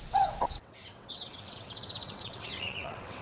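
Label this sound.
birds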